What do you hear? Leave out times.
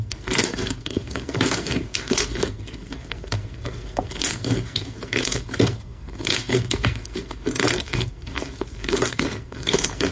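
Hands kneading, pressing and pulling slime: wet, sticky crackles, pops and tearing sounds in irregular bursts.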